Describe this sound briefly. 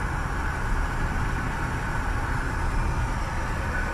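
Steady, unchanging cabin noise of a Boeing 767-300ER in cruise, engine drone and rushing airflow, heard inside the aircraft lavatory.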